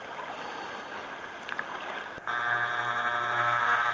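Lake water lapping and sloshing close to a camera held at the surface. About two and a half seconds in, a steady hum with several pitches comes in suddenly and runs on under the water sound.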